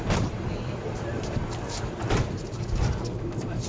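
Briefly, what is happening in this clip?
Historic cable-hauled funicular car running up its track, heard from on board.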